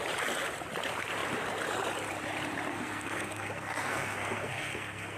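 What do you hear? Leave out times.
Steady outdoor hiss with wind on the microphone.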